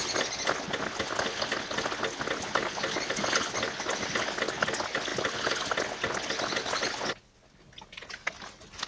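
Rain pattering into shallow water on the floor of a sack-lined pond: a steady hiss full of small drop ticks. It cuts off suddenly about seven and a half seconds in, leaving only faint scattered ticks.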